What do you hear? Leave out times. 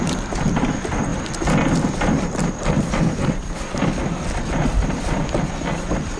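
Sneakers landing on wooden dock boards during jumping jacks.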